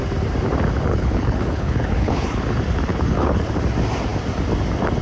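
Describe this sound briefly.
Wind buffeting the microphone of a moving motorcycle, a steady rumbling rush with the motorcycle's engine and road noise underneath.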